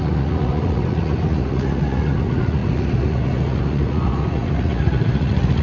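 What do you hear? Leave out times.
A steady low rumble that runs on without a break, with faint higher tones above it.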